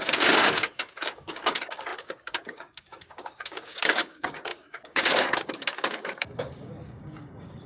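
Rapid sharp clicks and several louder crunching, crackling bursts as a man works at a car's side window, demonstrating how he breaks car glass. Near the end the sound cuts to a low steady rumble of traffic.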